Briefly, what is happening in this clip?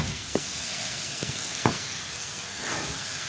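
Handling noise from a phone camera being picked up, moved and set down: irregular knocks, bumps and rubbing.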